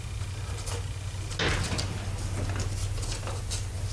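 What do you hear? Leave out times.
Hands working a homemade wooden spiral jig on a scroll saw: scattered small clicks and knocks of wood and metal parts being shifted.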